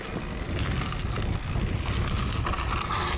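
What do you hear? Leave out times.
Mountain bike descending a dirt trail at speed: wind rushing over the microphone and tyres rumbling on the ground, with frequent knocks and rattles as the bike runs over bumps.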